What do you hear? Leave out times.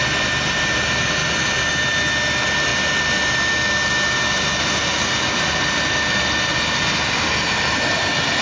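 Three-spindle CNC router running, its 4.5 kW, 18,000 rpm spindle routing grooves into a white panel, with a steady high whine over the cutting noise.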